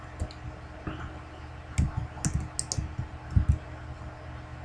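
Computer keyboard keys and mouse buttons clicking: about eight to ten short, sharp clicks, bunched mostly in the middle, as shortcuts are pressed and items selected.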